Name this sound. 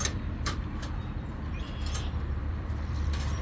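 cage trap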